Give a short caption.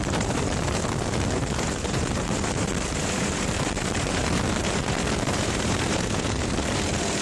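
Steady helicopter engine and rotor noise.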